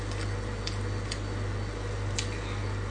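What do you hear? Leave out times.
Close-up wet, squishy chewing of soft matcha crêpe cake with small mouth clicks and light spoon taps, over a steady low hum that is the loudest thing throughout.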